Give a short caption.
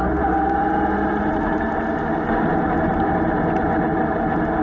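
Motorcycle engine running at road speed with wind rush, heard through a cheap bike-mounted action camera.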